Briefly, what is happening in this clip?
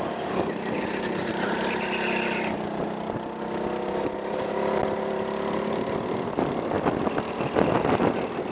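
Go-kart engine running as the kart drives on track, its pitch steady with small shifts.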